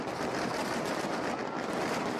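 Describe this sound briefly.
Starmine fireworks barrage: many aerial shells bursting in quick succession, their reports running together into one steady, dense din without a break.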